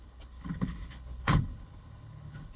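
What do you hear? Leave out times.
A few knocks and clicks of handling on the bench.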